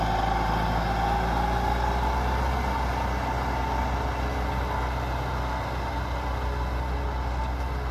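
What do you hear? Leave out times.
Massey Ferguson 385 tractor's four-cylinder diesel engine pulling under heavy load, hauling an overloaded soil trolley.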